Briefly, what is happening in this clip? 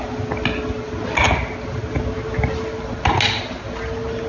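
Light clicks and taps at irregular spacing as a blanket is tucked and pulled over a dog on a bed, with dogs shifting around it.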